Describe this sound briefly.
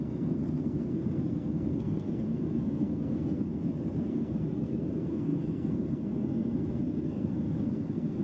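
Boeing 737-700 in flight heard from inside the passenger cabin: its CFM56-7B jet engines and the air rushing past the fuselage make a steady, low, unchanging drone.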